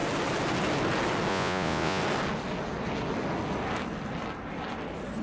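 Jet noise of a fighter aircraft flying past overhead, a steady rushing rumble that eases a little about two and a half seconds in.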